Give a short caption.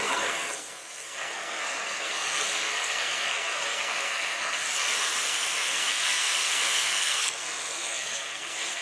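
A steady hiss that grows and eases in strength a few times.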